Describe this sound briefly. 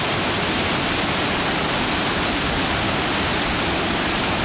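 Water released through a dam gushing and churning into the river below: a loud, steady rush of white water that holds unchanged throughout.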